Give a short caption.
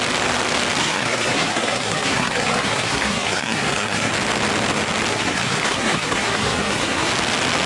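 Electric motor and propeller of an Easy Glider Pro RC plane running steadily in flight, heard through the onboard camera's microphone together with a steady rush of air noise.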